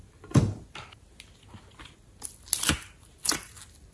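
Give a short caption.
Hands pressing, squishing and stretching soft clay and slime.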